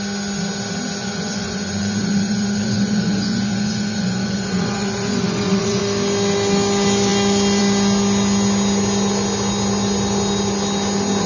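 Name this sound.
CNC router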